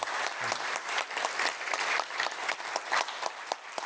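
Audience applauding, many individual claps overlapping.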